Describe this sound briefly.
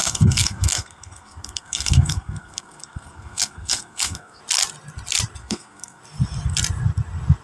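Rubik's cube being turned quickly by hand: irregular plastic clicks and clacks as the layers turn, with dull low thumps of hands handling it close to the microphone.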